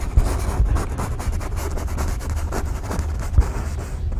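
Paintbrush rubbing and scratching softly across a canvas in many short, repeated strokes, blending wet oil paint.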